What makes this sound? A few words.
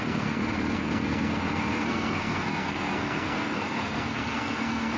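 motorcycle engine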